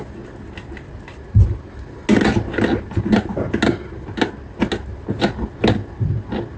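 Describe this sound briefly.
Needle-nose pliers working a small metal nut tight on the speed-control shaft fitted in a plastic blender base: a busy run of light metallic clicks, ticks and scrapes.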